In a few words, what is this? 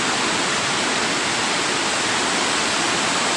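stream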